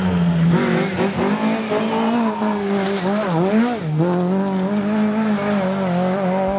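Lada rally car's four-cylinder engine running hard at high revs. About three seconds in, the pitch drops and jumps back up in quick swings as the driver lifts off and blips the throttle through a bend, then it settles to a steady high-rev drone.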